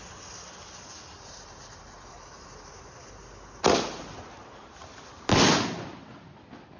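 A burning fuse hisses for about four seconds. A homemade aerial shell then fires from the ground with a sharp bang and bursts overhead with a second loud bang about a second and a half later, each bang trailing off in an echo.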